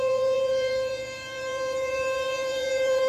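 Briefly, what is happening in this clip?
American Signal Corporation T-128 rotating outdoor warning siren sounding a test. It holds a steady tone.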